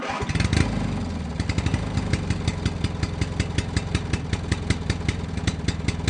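An engine idling with a steady, even beat and sharp ticks about five times a second. It starts abruptly and is a little louder in its first second.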